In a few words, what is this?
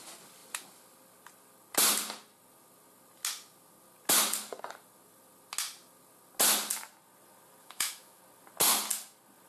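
air pistol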